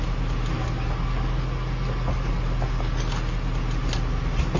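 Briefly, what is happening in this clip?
Military truck engine running steadily with a low rumble, a few light clicks and knocks over it.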